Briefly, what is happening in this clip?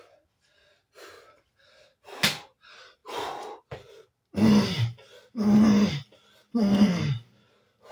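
A man breathing hard and gasping between burpee reps, worn out late in a long set.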